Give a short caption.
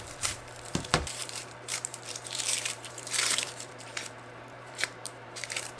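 Clatter of a pot lid over a saucepan early on.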